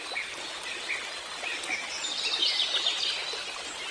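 Birds chirping in short repeated calls over a steady hiss of outdoor background noise, with a brief flurry of calls midway.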